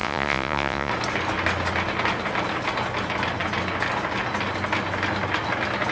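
Antique Champion post drill press running under line-shaft power on its first run, its gears, flat belt and pulleys clattering steadily with rapid fine ticking over a low hum.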